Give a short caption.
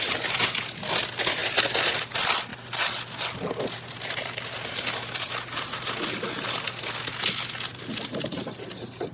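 Paper crinkling and rustling as a sheet of thin translucent paper and cut corrugated-cardboard triangles are handled and shuffled on a tabletop.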